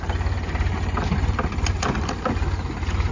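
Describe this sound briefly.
Powertrac Euro 50 tractor's diesel engine running steadily under load while driving a rear-mounted rotavator through dry soil, with scattered knocks over the engine.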